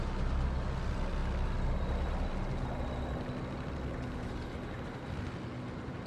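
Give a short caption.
Steady, heavy engine-like rumble with a dense noisy roar over it, gradually getting quieter.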